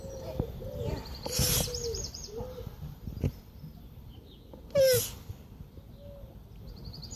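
Male Hermann's tortoise mounting a shoe and giving his mating cries: short squeaky calls, two clear ones about three seconds apart with the second the loudest, and fainter squeaks and small knocks between.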